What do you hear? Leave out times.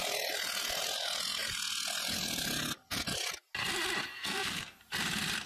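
Power tool running a socket on a long extension to drive in the top mount bolts.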